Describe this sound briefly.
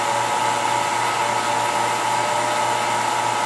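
Vacuum pumps running: a turbomolecular pump spinning up toward its full speed of about 70,000 RPM over a rotary roughing pump, heard as a steady whine with several held tones over a hiss.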